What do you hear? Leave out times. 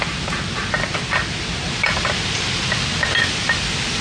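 Light metallic clinks and knocks of cast aluminium water-pump parts being handled and fitted together, scattered irregularly.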